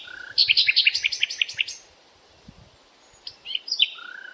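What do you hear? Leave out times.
Birds singing.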